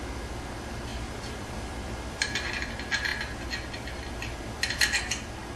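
Light metallic clicking and clinking in two short bursts, about two and four and a half seconds in, as the small bolts holding an oil heater tube to the centrifuge's steel leg are tightened. A steady low hum runs underneath.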